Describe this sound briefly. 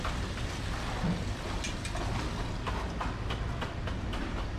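Steady low hum and hiss of shop background noise, with scattered light clicks and taps.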